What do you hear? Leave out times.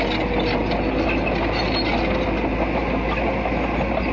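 Diesel engine of a small bulldozer or dump truck running steadily under load, with a steady whine above the engine rumble.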